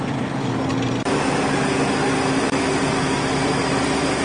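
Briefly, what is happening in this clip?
Old farm tractor engine running steadily at low speed as a tractor with a mounted corn picker drives past.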